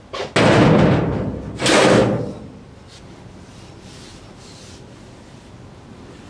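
Heavy piece of steel railway rail set down on a steel-topped workbench: a small knock, then two loud metallic clanks about a second apart, each ringing out briefly.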